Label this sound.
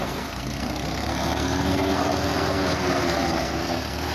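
tractor engine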